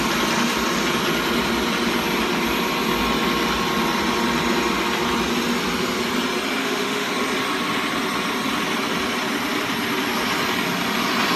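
First-generation Xiaomi Mi robot vacuum running steadily as it drives itself back to its charging dock, a continuous motor whir and hum.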